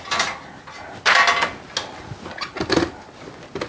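Handling noises of a small personal blender being moved into place on a countertop: light knocks and clicks, with a louder scrape about a second in and a few more clicks near the end.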